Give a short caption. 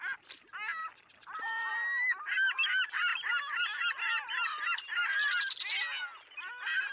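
A flock of birds calling.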